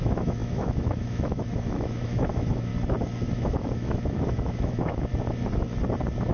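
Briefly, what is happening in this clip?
A motorboat's engine running at a steady cruising speed: an unchanging low drone with a rough rushing noise around it.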